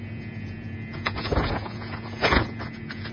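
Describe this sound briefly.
Sheets of paper rustling and crackling as they are handled.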